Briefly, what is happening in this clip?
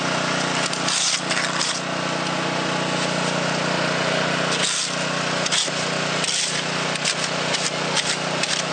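A small engine running steadily with a constant low hum, under repeated scraping strokes of a hoe and shovels working wet concrete in steel wheelbarrows.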